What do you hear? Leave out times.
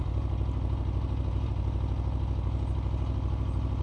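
2017 Aprilia Tuono Factory's V4 engine idling steadily.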